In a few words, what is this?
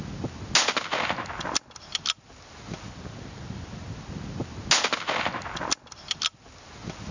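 rifle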